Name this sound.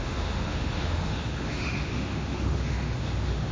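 ambient rumble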